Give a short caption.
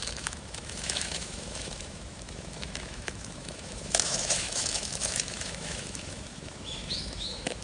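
Dry fallen leaves rustling and crinkling in short bursts as a hand strokes a cat lying on them.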